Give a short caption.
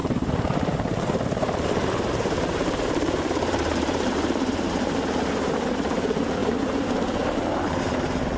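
UH-60 Black Hawk medevac helicopters running: steady rotor and turbine noise.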